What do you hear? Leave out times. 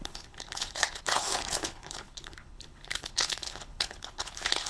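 Foil wrapper of a hockey card pack being torn open and crinkled by hand: a continuous run of irregular crackles and small tearing sounds.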